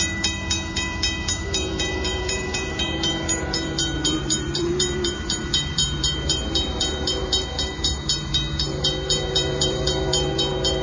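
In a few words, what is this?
crossing bell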